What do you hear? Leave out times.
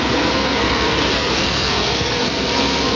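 Street-sweeper truck working along the road, its brushes and suction fan giving a steady mechanical rushing noise with a faint held whine.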